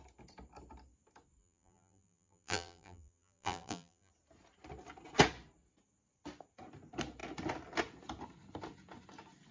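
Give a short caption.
Canon iP2770 inkjet printer's mechanism clicking and clattering, with several sharp knocks.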